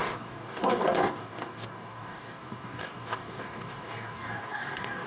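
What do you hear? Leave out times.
A worn mower deck blade spindle spun by hand, its bare shaft turning in bad bearings.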